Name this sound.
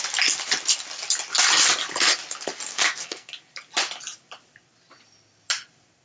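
card pack wrapper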